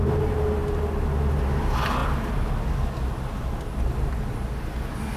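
Car driving on city streets: a steady low engine and road rumble, with a faint held tone for the first two seconds and two brief rushes of noise, about two seconds in and near the end.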